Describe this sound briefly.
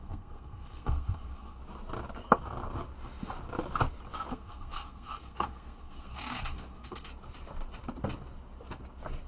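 A cardboard trading-card hobby box being handled and opened: scattered clicks, taps and scrapes of cardboard.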